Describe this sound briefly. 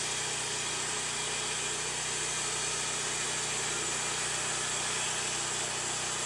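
Gas engine of a portable bandsaw sawmill running steadily.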